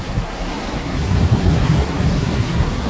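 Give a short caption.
Ocean surf breaking and washing up the beach, a steady hiss.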